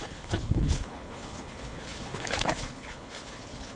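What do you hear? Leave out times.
Footsteps on fallen leaves and a path, with scattered rustles and clicks.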